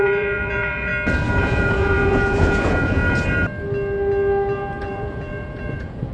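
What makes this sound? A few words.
train horn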